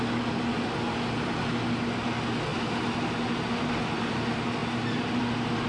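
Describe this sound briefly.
Rotary-cutter straw crusher running steadily: a loud, unchanging machine hum with a constant tone, mixed with the noise of straw being fed in and ground.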